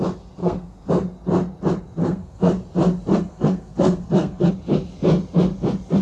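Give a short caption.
Stroudley 0-6-0 tank steam locomotive pulling away with a train.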